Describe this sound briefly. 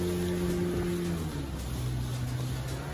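A small speedboat's motor running under way, with water noise around the hull.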